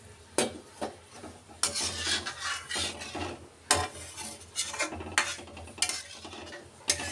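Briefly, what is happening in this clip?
A spoon stirring thin, watery gravy in a steel kadai: swishing and scraping, with a few sharp clinks of the spoon against the pan.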